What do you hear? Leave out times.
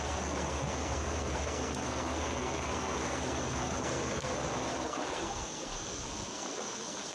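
Shallow river water rushing steadily over a rocky riffle.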